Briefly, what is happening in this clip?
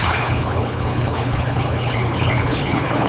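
Bird chirping in quick runs of short, high, repeated notes, in three spells separated by pauses, over a steady low hum.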